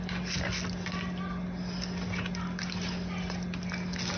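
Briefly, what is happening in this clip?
A steady low hum.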